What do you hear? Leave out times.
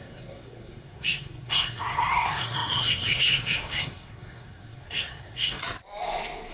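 Parent yellow-vented bulbuls calling noisily in quick chattering bursts, with repeated wing flapping and sharp flicks, in clusters with short lulls between.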